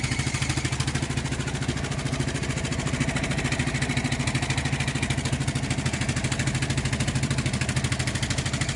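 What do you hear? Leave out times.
Fishing boat's engine running steadily.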